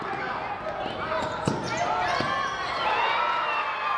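Basketball game sounds on a hardwood gym court: sneakers squeaking and two sharp ball bounces a little under a second apart, about halfway through, with voices around them.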